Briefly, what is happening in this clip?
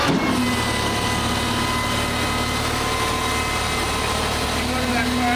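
Flatbed tow truck's engine idling steadily, a constant low hum whose pitch steps up and down a few times.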